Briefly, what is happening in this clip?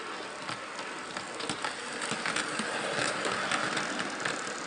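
OO gauge model Class 143 Pacer running on track: its motor whirring and its wheels clicking over the rail joints.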